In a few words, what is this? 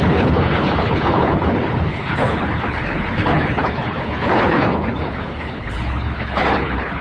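truck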